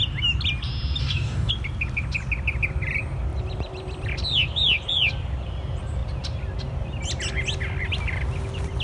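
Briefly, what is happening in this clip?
Several wild birds chirping and trilling over one another, in quick runs of short repeated notes, above a steady low rumble.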